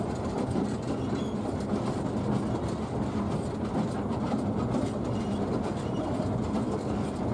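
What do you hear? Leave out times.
Coal-fired 2 ft gauge 0-4-2 tank steam locomotive heard from its footplate while running along the line: a steady rumble and rattle of the engine and wheels on the track.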